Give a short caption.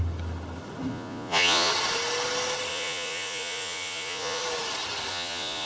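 A metal clank from the bench vise being tightened.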